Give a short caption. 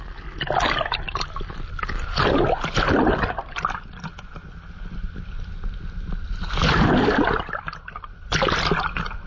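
Shallow surf washing over and around a GoPro at the water's edge: water sloshing and gurgling in irregular splashes.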